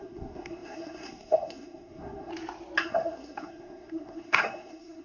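Hands kneading maize-flour dough in a steel plate: soft wet squishing, with a few sharp clicks, about four, spread through.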